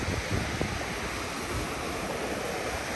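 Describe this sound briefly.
Black Sea surf washing over a rocky shore.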